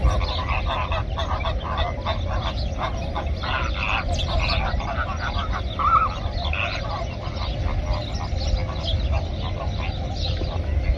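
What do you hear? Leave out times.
A large flock of flamingos calling: a dense, continuous chorus of short goose-like honks and gabbling, over a steady low rumble.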